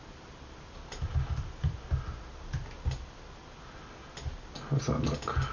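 Computer mouse and keyboard clicks, single clicks spaced a second or so apart, then a quick run of clicks near the end.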